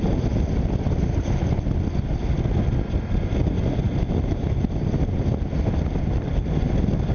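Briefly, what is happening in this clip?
Steady wind rush over the microphone of a motorcycle-mounted camera at riding speed, with the motorcycle's engine running steadily underneath.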